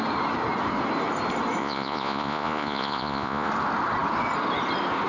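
Steady outdoor background noise from an open field microphone, with a few faint bird chirps about one and a half and two and a half seconds in.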